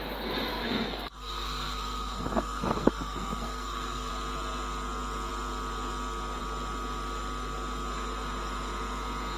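Steady electric hum of several fixed tones from a WAP7 electric locomotive approaching at a distance, with a few faint clicks about 2.3 to 3.3 seconds in. It is preceded by about a second of rumble from a receding train that cuts off abruptly.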